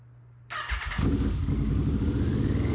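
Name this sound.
motorcycle engine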